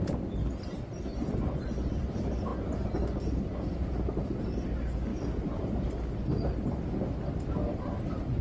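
Boardwalk tram rolling along the wooden boardwalk, heard from aboard: a steady rumble of its wheels over the planks with scattered light clicks.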